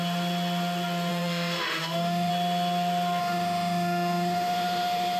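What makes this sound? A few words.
thickness planer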